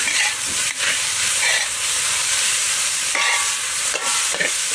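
A metal ladle stirring and scraping fried rice in a steel wok, against a steady high sizzle of frying. There are sharp clanks of ladle on wok about a second in and several more between three and four and a half seconds in, some ringing briefly.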